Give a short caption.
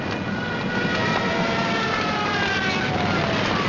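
Propeller aircraft engines droning, several pitches sliding slowly down and back up as the planes dive and pass, over a steady low rumble.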